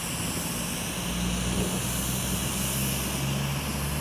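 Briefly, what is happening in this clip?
Diesel train at a station platform.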